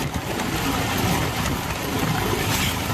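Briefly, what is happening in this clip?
Borewell drilling rig running: a steady engine noise with a low rumble.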